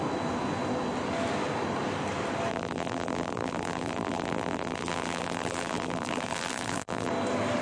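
Steady machinery hum of an indoor ski hall, with several thin steady tones. About five to six seconds in, a hissing swell of skis scraping across the snow, and just after it the sound cuts out for an instant.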